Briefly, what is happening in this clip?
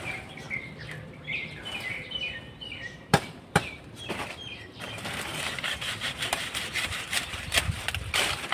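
Dry banana leaves and a woven plastic sack rustling and crackling as a fallen banana bunch is handled.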